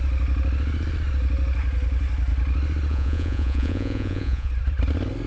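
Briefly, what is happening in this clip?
Triumph Street Scrambler's 900 cc parallel-twin engine revving up and down as the bike is ridden over a muddy dirt trail, with a few knocks and clatters along the way.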